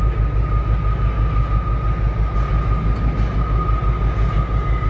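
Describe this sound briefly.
Heavy machinery running.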